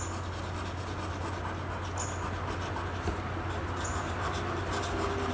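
Colored pencil rubbing and scratching faintly across watercolor-painted paper in short blending strokes, over a low steady hum.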